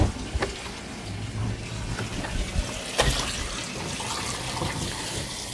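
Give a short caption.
Sponge wiping and scrubbing the plastic inside of a freezer.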